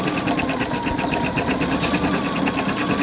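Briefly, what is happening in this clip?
Embroidery machine stitching lettering into a face washer: rapid, even needle strokes run steadily over a faint whine that wavers slightly in pitch.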